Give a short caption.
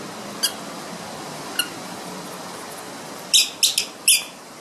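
Dog's squeaky ball squeaking as the dog bites down on it: short, sharp high squeaks in irregular groups.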